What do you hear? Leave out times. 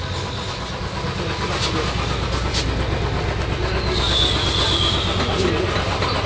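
Hands massaging cream over a man's forehead and face, a steady low rubbing rumble with a fine rapid flutter.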